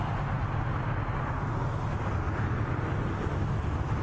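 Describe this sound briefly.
EMD GP38-2W diesel locomotive approaching at low speed, its two-stroke V16 engine running steadily and growing louder.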